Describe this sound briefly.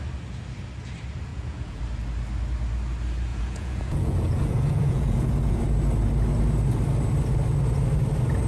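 Semi truck's diesel engine heard from inside the cab while driving.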